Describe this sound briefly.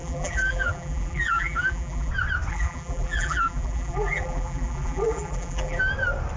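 Small birds chirping and calling over and over in short hooked notes, over a low steady rumble.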